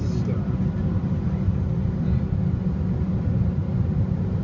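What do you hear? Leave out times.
Steady low rumble of a jet airliner's cabin while taxiing.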